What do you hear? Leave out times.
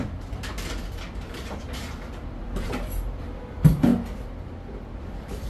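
Dishes and utensils clattering on a kitchen countertop: a few knocks and clinks.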